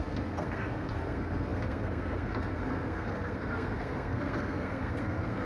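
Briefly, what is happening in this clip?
Escalator running while carrying a rider up: a steady low mechanical rumble and hum.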